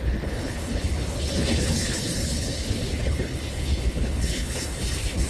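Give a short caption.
CSX double-stack intermodal freight train rolling past close by: steady rolling noise of steel wheels on the rails as the container well cars pass.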